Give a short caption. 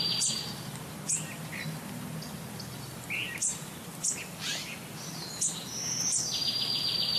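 Bird chirps.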